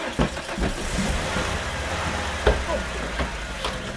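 Van engine running under a steady rushing noise, with a few sharp thumps on the van's ribbed metal cargo floor as a body is bundled in, one near the start and a louder one partway through.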